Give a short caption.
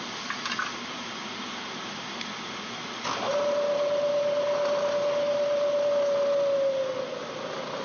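Vertical milling machine milling out a broken tap: a steady machine hum.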